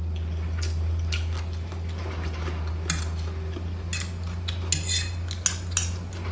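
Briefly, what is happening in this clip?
Metal fork and spoon clinking and scraping against a plate at irregular moments while noodles are twirled and eaten, over a steady low hum.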